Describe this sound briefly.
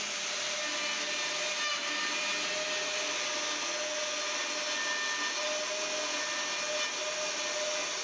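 Metabo KFM 15-10 F metal edge bevelling machine running under load, its milling cutter chamfering the edge of a steel plate.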